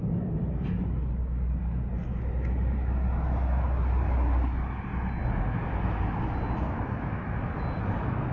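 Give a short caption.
Clicks, knocks and rattles as the electric trike and its bags are handled.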